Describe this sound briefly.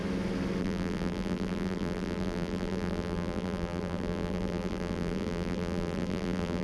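Paramotor engine and propeller running steadily in flight.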